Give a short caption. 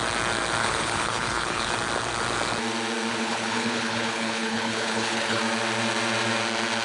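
Tarot T960 hexacopter's six electric motors and propellers hovering with a steady, multi-toned hum.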